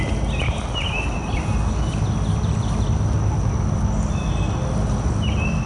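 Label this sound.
goat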